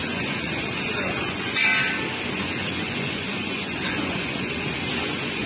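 Automatic mawa kettle running: the stirrer's motor and scraper arm turning through thickening milk in a steam-heated steel pan make a steady mechanical noise. A brief, louder, higher-pitched sound comes about one and a half seconds in.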